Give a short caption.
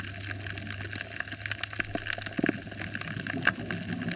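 Underwater coral-reef soundscape: a dense crackle of small snaps and clicks.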